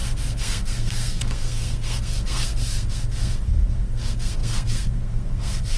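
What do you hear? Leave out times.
Ballpoint pen sketching on paper.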